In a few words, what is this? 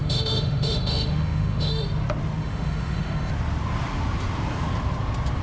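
traffic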